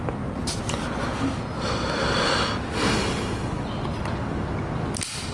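Stainless Smith & Wesson 686 revolver being handled: a few light metallic clicks, a soft sniff, then a sharp double click as the swing-out cylinder is closed and latches into the frame.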